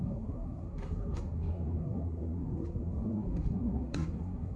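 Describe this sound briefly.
Loud low rumbling noise that carries on throughout.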